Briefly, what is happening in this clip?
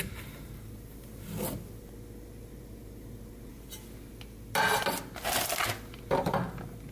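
A nonstick frying pan on a gas stove, with pan and utensil clatter and frying.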